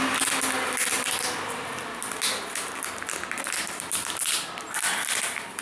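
Fingers working at a tightly closed earphone package: irregular small plastic clicks and crackles.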